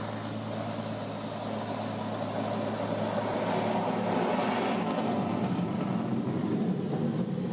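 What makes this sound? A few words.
jet engine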